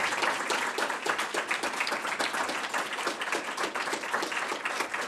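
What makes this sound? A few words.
applause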